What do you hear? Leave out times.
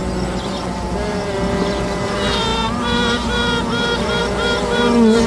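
Honeybee queen piping.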